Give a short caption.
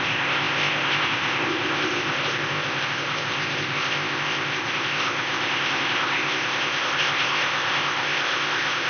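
Steady rain falling on wet concrete and puddles.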